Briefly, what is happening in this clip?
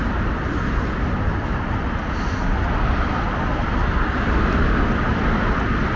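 Steady city street traffic: cars passing with a continuous wash of engine and tyre noise.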